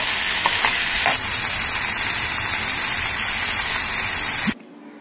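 Broccoli curry sizzling in oil in a frying pan as it is stirred with a spatula, with a few light clicks of the spatula against the pan. The sizzling cuts off suddenly about four and a half seconds in.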